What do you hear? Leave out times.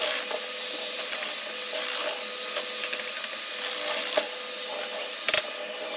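Electric hand mixer running steadily, its beaters whisking cake batter with a constant motor whine and a few light clicks.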